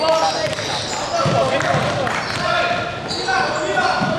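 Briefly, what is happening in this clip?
A basketball game in a large gym: a basketball bouncing on the hardwood court as it is dribbled, with players' shoes and voices on the court, all echoing in the hall.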